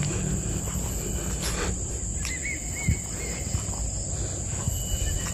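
Garden ambience: a steady high insect hum, a few faint bird chirps about halfway through, and two soft thumps.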